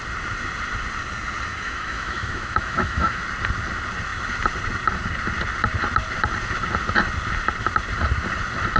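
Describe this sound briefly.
Bicycle rolling over a snow-covered track.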